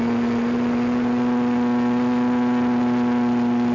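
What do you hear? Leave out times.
RC model plane's motor and propeller throttling up, heard from the camera on the airframe.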